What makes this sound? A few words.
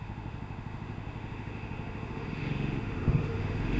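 motorcycle engine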